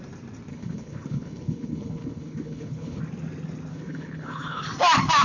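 Motorcycle engines of slow-moving parade floats idling and running in a low, steady rumble. About four and a half seconds in, loud men's voices shout close by.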